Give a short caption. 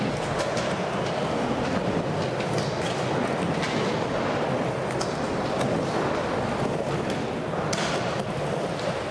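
Skateboard wheels rolling on skatepark ramps: a steady rumble broken by scattered clacks and knocks from the board.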